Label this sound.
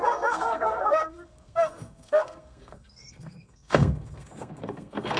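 dog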